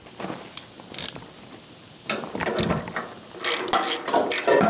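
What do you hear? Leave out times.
Socket ratchet wrench clicking as it loosens a 7/16 mounting bolt on an old Briggs & Stratton updraft carburetor. A few single clicks come first.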